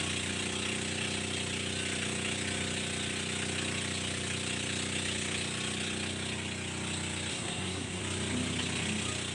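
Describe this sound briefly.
Engine of a motorized bangka (Filipino outrigger boat) running steadily at an even speed.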